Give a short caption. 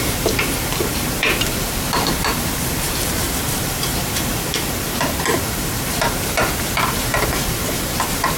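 Screwdriver tightening the cover screws on a Harley WLA transmission case.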